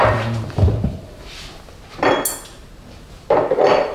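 Pressed-glass cup and saucer clattering against each other and the tabletop as they are picked up: three short bursts of knocks, the middle one with a brief high ringing clink.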